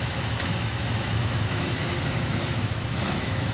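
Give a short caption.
KTM 950 Adventure motorcycle's V-twin engine running steadily: a low, even drone under a wash of noise.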